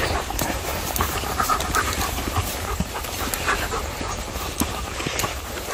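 A dog panting faintly as it walks, with soft footsteps on a sandy path.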